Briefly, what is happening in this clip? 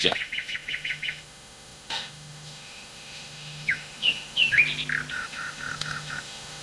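Birds chirping.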